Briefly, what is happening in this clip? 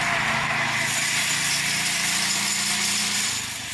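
Small engine of a Rokon Trail-Breaker two-wheel-drive motorbike running as it rides through the field.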